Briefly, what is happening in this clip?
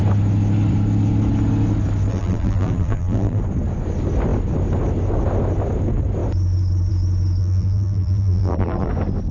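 Pickup truck driving along a gravel road, a steady low engine hum with road noise.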